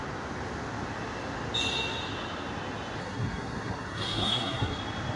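Steady low rumbling noise with scattered knocks, broken twice by a brief high-pitched squeal, about one and a half seconds in and again about four seconds in.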